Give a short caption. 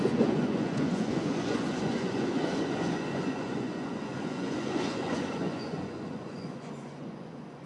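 A Metra commuter train of stainless-steel bilevel cars rolling past at close range, its steel wheels clicking over the rail joints.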